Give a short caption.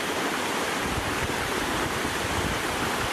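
Steady rushing of a small mountain stream splashing over rocks in little cascades.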